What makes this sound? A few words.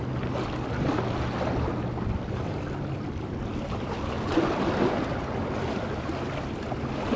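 waves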